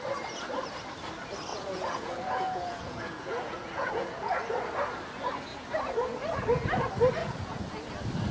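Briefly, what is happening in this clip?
Dogs barking and yipping in short scattered calls, with people talking.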